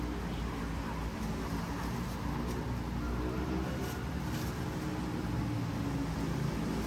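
Road traffic going past: a steady rumble of vehicles on the street, with a few light clicks in the middle.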